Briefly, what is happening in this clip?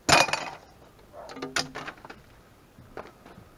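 Handling noises around a water heater and hand tools: a string of sharp knocks and clunks.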